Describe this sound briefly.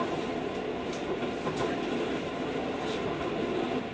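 Keio 5000 series electric train heard from inside a car.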